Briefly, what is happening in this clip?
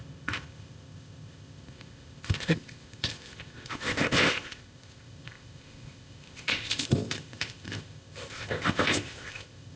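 Kitchen knife cutting through a bitter gourd on a plastic cutting board: about six short bursts of slicing and sharp knocks of the blade on the board, over a steady low hum.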